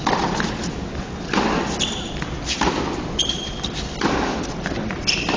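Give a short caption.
Tennis rally.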